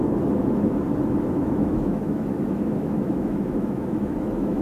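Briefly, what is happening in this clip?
Steady drone of a car driving, heard from inside the cabin: engine and tyre noise holding an even level throughout.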